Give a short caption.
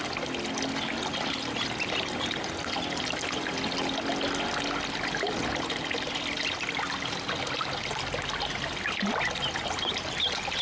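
Ducklings paddling and dabbling in shallow water, a quiet run of small splashes and trickling.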